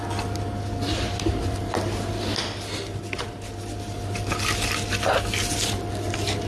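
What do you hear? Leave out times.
A few sharp plastic clicks and light rustling as the halves of a BMW key fob's plastic casing are handled and pressed together by gloved fingers, over a steady low hum.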